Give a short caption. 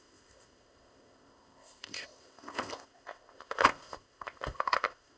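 Wooden and plastic toy pieces knocked and clacked together as they are handled.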